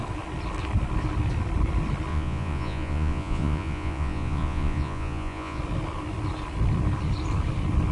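Wind rumble on the microphone and road noise from a small vehicle riding along a paved path, over a faint steady hum.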